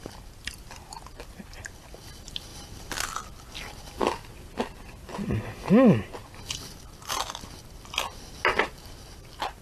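Crisp homemade hash browns being bitten and chewed close to the microphone, a run of sharp crunches with the loudest about eight and a half seconds in. A short hummed voice sound, rising and falling in pitch, comes about five and a half seconds in.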